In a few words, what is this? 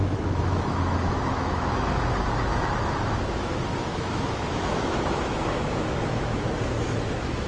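bus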